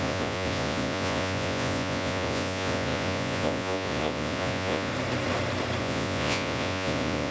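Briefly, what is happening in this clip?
Long-reach demolition excavator's diesel engine running steadily under working load, a constant low drone. A few sharp knocks and clatters of concrete debris break through it.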